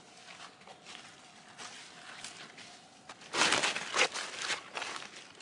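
Rustling and crunching of dry forest leaf litter, with a few loud, quick crackles about three and a half seconds in.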